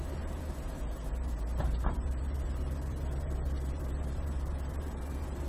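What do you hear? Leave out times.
Driving noise of a car heard from inside the cabin.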